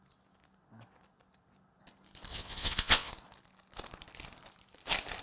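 Foil wrapper of a trading card pack being torn open and crinkled by hand, in three bursts of tearing and rustling starting about two seconds in.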